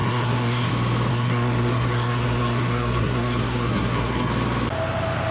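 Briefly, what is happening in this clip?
Steady engine hum from the vehicles of a Patriot air-defence battery.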